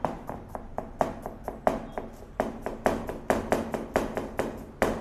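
Chef's knife chopping carrot on a plastic cutting board: quick, somewhat uneven knocks of the blade striking the board, about three or four a second.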